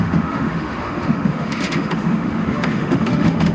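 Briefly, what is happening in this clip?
Miniature railway train rolling along the track: a steady low rumble of the wheels on the rails.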